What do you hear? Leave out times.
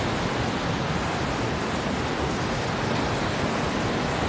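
Fast-running river in spate, its water rushing steadily with no let-up.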